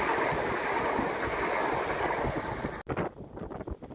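Southern electric multiple-unit train running past along the platform, a steady rushing rail noise that cuts off suddenly about three seconds in. Wind buffeting the microphone follows.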